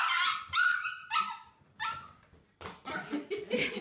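A dog barking: four sharp, high-pitched barks, the first two the loudest. Near the end a busier mix of other sounds follows.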